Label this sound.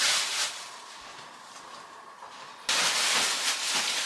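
plastic bag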